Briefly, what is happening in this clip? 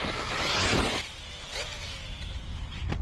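Arrma Kraton 8S RC monster truck driven flat out on dirt: its brushless motor whine rises and falls with the throttle over heavy wind rumble on the microphone.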